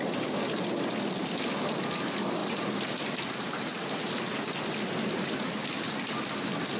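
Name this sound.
thunderstorm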